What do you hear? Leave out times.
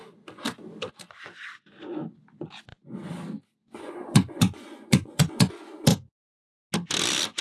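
Small neodymium magnet balls clicking and snapping together as clusters are pressed onto a ball-built wall, a fast irregular run of sharp little clicks.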